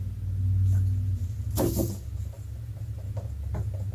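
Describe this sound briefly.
Wooden craft stick stirring thick white acrylic paint and pouring medium in a cup, giving faint, irregular scrapes and ticks against the cup.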